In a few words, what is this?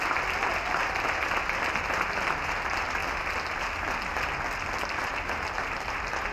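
audience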